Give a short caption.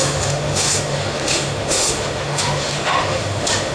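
Close-up eating sounds.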